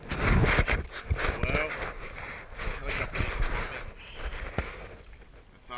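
Open-sea water sloshing and slapping around a GoPro held at the surface, in irregular noisy surges with a low rumble. A few sharp knocks come through, the first about a second in and another near the end.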